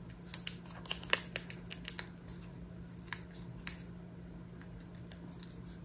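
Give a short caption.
Fingers handling a small die-cut cardstock piece with foam adhesive squares on its back, giving a scatter of light, sharp paper ticks and crinkles over a steady low hum.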